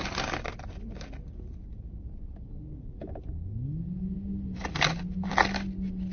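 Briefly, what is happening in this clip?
A spoon scraping and scooping in a small plastic tub, in several short scratchy bursts.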